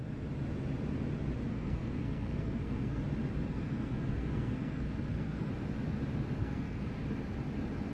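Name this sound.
car engine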